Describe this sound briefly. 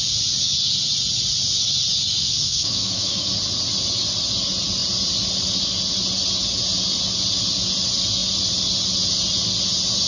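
Dense, steady chorus of crickets and other night insects.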